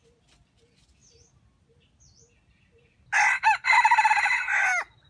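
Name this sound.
rooster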